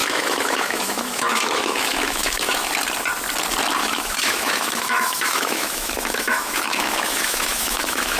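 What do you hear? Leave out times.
Water sloshing in a metal basin as fresh red chilies are handled and washed.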